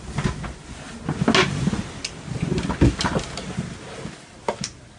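A wooden box being handled and its hinged lid opened: a sharp wooden knock about one and a half seconds in, another knock near three seconds, with lighter clicks and handling noise between.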